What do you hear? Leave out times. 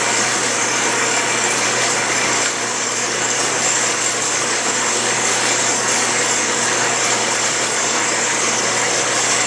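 Metal lathe running steadily under power, its headstock and leadscrew gearing turning: a constant mechanical hum with gear noise.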